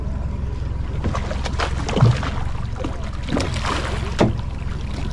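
A boat's engine running steadily, with several sharp knocks on board. The loudest knock comes about two and a half seconds in.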